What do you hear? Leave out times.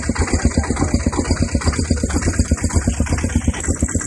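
An engine running at idle, with a fast, even pulse throughout.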